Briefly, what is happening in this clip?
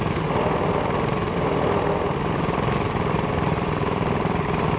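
Racing go-kart engine running hard at speed, heard close up from the driver's helmet.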